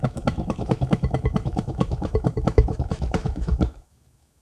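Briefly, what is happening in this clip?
Cream being whipped by hand with a pink balloon whisk in a glass bowl, whipped toward stiff peaks: fast, even strokes of wet sloshing with the whisk tapping against the bowl.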